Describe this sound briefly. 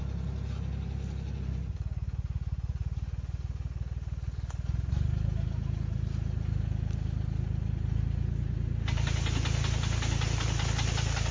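Engine of a rope-type tree shaker running steadily.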